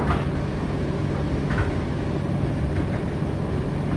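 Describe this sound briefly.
Indesit IDC8T3 condenser tumble dryer running on high heat: a steady low motor hum and drum rumble, with irregular light clicks and knocks as the load tumbles in the drum.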